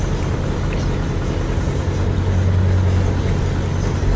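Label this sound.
boat engine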